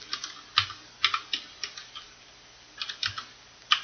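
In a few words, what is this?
keyboard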